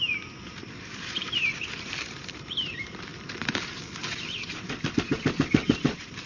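Bird chirping in short, falling chirps, repeated every second or so. Past the middle comes a rapid fluttering run of about a dozen pulses in just over a second, the loudest part.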